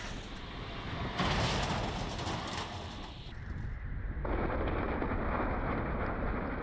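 A giant welded blender's spinning blade smashing into a boat dropped into its jar: a loud, continuous crashing and grinding rumble, the blender working under heavy load as it chews the hull.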